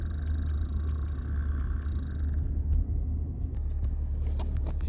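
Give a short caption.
Car cabin noise while driving: a steady low engine and road rumble.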